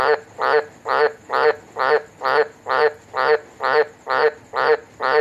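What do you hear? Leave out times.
Australian green tree frog (Litoria caerulea) calling.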